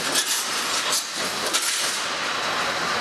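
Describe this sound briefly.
Automatic wire-mesh welding machine running: its row of welding heads fires in a rapid series of sharp clacks as the cross wires are welded.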